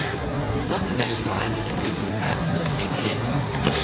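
Steady outdoor street noise with road traffic running, and faint voices in the background.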